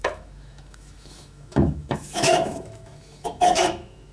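Bottom-blade adjusters of a cylinder mower being turned by hand: a click, a knock, then two short rasping scrapes, as the blade is backed off slightly from the cylinder because it was set too tight.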